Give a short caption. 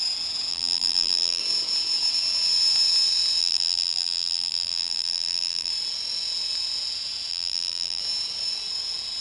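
Micro electric RC helicopter's motor and rotors running with a high whine.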